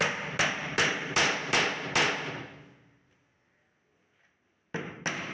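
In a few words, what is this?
hammer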